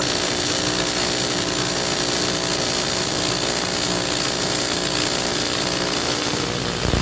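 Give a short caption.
AC TIG welding arc on aluminum from a Lincoln Electric Precision TIG 275, a steady buzzing hiss while a bead is run with filler rod.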